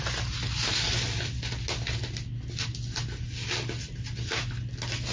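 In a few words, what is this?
seed packet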